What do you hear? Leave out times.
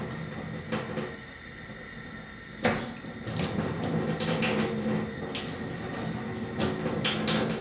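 Water running from a bathroom tap into a stainless-steel sink, broken by repeated splashes as hands scoop water onto a face.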